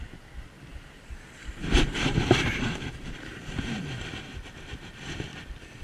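Snowboard sliding over snow, with one louder scrape of the board's edge lasting about a second, about two seconds in, and wind buffeting the microphone.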